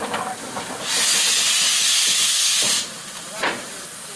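Saddle tank steam locomotive venting steam in a loud hiss for about two seconds, which cuts off sharply. About a second later comes a single short, sharp knock.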